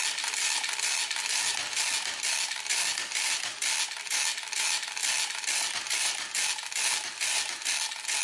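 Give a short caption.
Hamann Manus E mechanical calculator being cranked through an automatic division.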